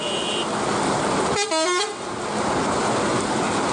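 Two short vehicle horn honks about two seconds apart, the second slightly longer, over the steady hiss of heavy rain and waiting traffic.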